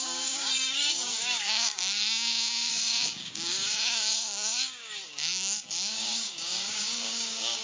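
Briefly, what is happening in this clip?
HPI Baja large-scale RC buggy's small two-stroke petrol engine revving up and down as it is driven, its pitch rising and falling with the throttle.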